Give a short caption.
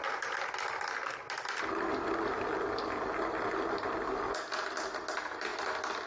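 Many marbles rolling and clattering down carved wooden wavy tracks, in a dense, continuous rattle.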